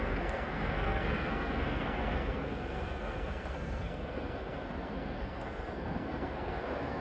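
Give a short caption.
Road traffic on a city street: vehicles passing in repeated swells.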